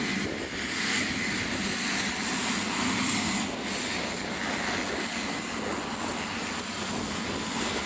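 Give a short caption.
Cessna 208B Grand Caravan's PT6A turboprop running at taxi power: a steady turbine whine over the propeller drone.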